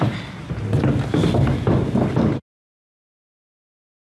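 A dense run of knocks and thumps on a hollow wooden set that cuts off abruptly into dead silence about two and a half seconds in.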